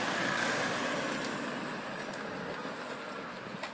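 A car driving slowly past on a wet road, its engine and tyre hiss loudest at first and fading steadily away as it moves off.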